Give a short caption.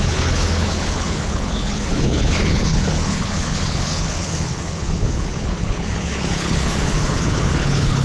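Motor vehicle traffic: a steady low rumble with small swells in loudness.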